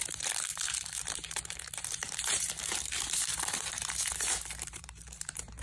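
Foil wrapper of a Panini Contenders trading-card pack crinkling and tearing as it is ripped open by hand, with one sharp, loud rip a little past halfway, then quieter crinkling near the end.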